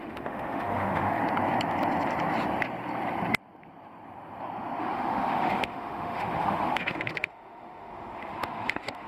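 Seawater sloshing and washing against a camera held at the surface. It is a rushing noise that builds up over a few seconds and cuts off suddenly, twice, with small clicks and splashes through it.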